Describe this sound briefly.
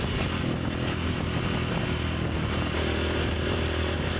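Motorcycle engine running steadily.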